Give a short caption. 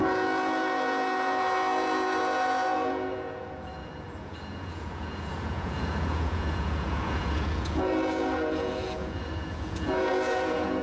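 CSX freight locomotives (GE ES44AH 996 leading, SD70AH-T4 8905 trailing) sounding their air horn for a grade crossing.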